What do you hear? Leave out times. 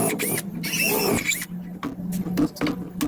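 Makita cordless drill boring into a block of maulawin hardwood.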